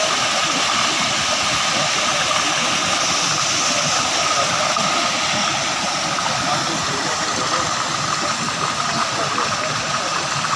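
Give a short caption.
Water rushing steadily along a narrow, fast-flowing stream channel.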